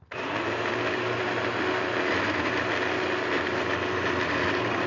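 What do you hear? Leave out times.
Milwaukee M18 FUEL battery pole saw running at full speed, cutting through a tree limb.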